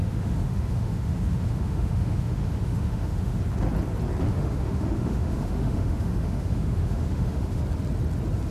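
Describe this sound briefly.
Thunderstorm heard from inside a moving car: a steady deep rumbling noise of rain and thunder.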